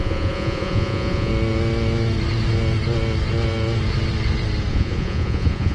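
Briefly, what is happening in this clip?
Small single-cylinder bike engine running under way, its revs rising and falling again and again as the throttle is opened and closed.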